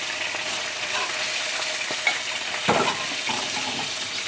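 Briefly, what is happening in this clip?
Oil and chicken pieces sizzling steadily in a hot frying pan over a gas flame, with a slotted metal spoon scraping the pan and clinking against it and a stainless steel bowl a few times as the chicken is lifted out.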